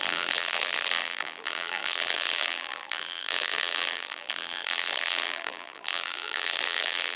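Impact wrench driving the lug nuts onto a steel wheel being mounted on a car, in five loud bursts of under a second each, about a second and a half apart.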